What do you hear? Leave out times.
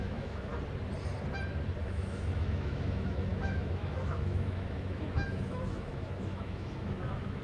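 Geese honking faintly and repeatedly over the low murmur and hum of an outdoor crowd.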